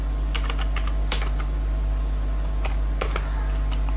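Computer keyboard being typed on, keys clicking in short irregular runs as a word is typed out, over a steady low hum.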